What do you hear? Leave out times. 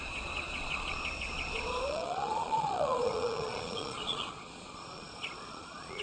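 Night-time bush ambience of insects.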